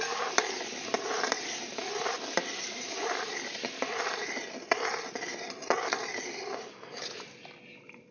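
Steel ladle stirring sugar into thickening milk in an aluminium kadhai, clinking and scraping against the pan now and then. The stirring dies down near the end.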